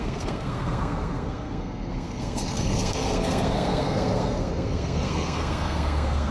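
Steady rumble of passing motor vehicles in the background, with a low engine drone swelling over the last few seconds and a few faint light clicks.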